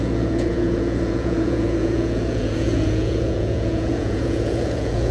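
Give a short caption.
Engine running steadily at a low idle.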